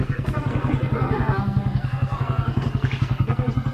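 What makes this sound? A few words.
motorcycle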